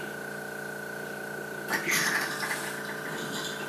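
Vacuum pump of a homemade vacuum wine bottle filler humming steadily while a bottle fills, with a brief hissing rush about two seconds in.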